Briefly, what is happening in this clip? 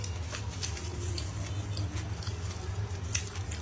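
Close-miked chewing of stir-fried greens and meat, with many small wet clicks and smacks of the mouth, over a steady low hum.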